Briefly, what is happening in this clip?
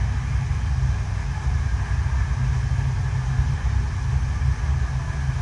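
Artificial surf wave machine running: a steady sheet of water rushing up the wave surface, heard mostly as a deep, even rumble with a fainter hiss above it.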